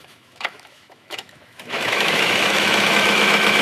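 Brother serger sewing a four-thread overlock seam on knit leggings fabric. After two light clicks, the machine starts about halfway in, stitches at a steady speed for about two seconds, and stops just before the end.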